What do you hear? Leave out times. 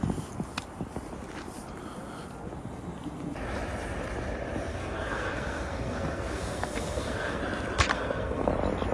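Outdoor ambience.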